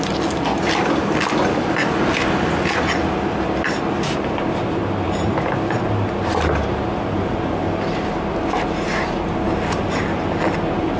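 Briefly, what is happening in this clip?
A chef's knife chopping bell peppers and okra on a wooden cutting board: irregular sharp knocks of the blade striking the board, sometimes in quick runs, with pauses between.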